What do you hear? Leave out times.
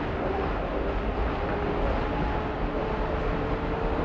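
NYC Subway 7 train of R188 cars running on the rails with a steady, loud rumble.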